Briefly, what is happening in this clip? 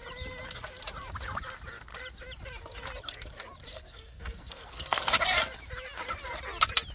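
Birds calling continuously in short, repeated calls, with a few brief, sharper sounds standing out.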